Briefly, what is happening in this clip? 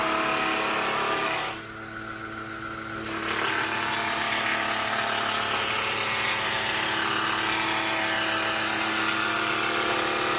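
Electric wood planer running with a steady motor whine.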